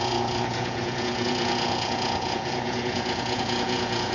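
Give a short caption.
A pontoon boat's motor running steadily as the boat gets underway.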